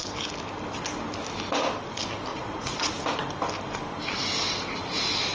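A person chewing a mouthful of French toast with popcorn, with a few sharp clicks, the loudest about one and a half seconds in, and faint crackling later on.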